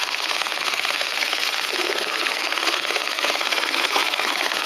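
34cc four-stroke grass-trimmer engine converted for a model aircraft, driving a propeller on a test stand and running slowly at idle, firing in an even, rapid beat.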